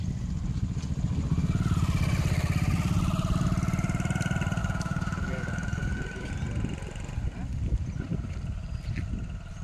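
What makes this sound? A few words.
motorcycle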